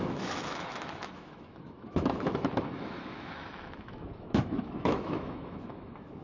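New Year's fireworks going off across a city. A loud bang at the very start is followed by about a second of crackling, then a cluster of bangs about two seconds in, and two sharp bangs half a second apart a couple of seconds later, all over a steady wash of more distant explosions.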